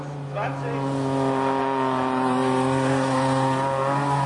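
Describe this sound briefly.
Racing touring car's engine held at high revs under load on a hillclimb run.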